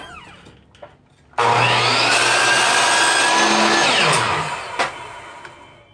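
DeWalt chop saw switched on about one and a half seconds in, its freshly fitted blade spinning up and cutting through a wooden board, then the motor winding down after the trigger is released, with a short knock as it slows. The new blade cuts without forcing or burning the wood.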